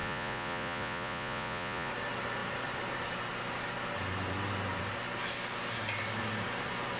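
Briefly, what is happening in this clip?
Diced chicken and bacon sizzling and simmering in a pot, over the steady hum of a kitchen exhaust fan.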